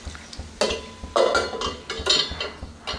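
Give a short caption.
Wire whisk stirring dal-flour batter in a glass bowl, clinking and knocking against the glass at irregular moments, some strikes ringing briefly.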